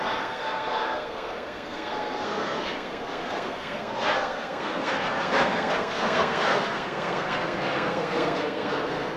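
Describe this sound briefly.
Embraer E170 regional jet's twin turbofans at takeoff power.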